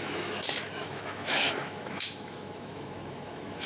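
Hand tools or small hard parts being handled during a washing-machine strip-down: a few separate clinks and clicks, one a little longer, like a short scrape, in the middle.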